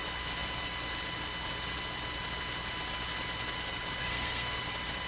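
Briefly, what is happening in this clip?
Telephone conference line noise: a steady hiss with a buzz.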